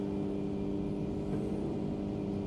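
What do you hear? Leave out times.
Bucket truck's engine running steadily at a constant speed, a continuous hum, while its aerial lift boom is in use.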